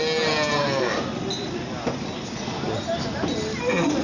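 A young calf bawling: one long, high, bleat-like call of about a second near the start, falling slightly in pitch, over background talk.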